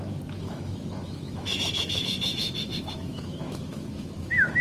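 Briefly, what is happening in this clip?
Asian pied starling (jalak suren) calling.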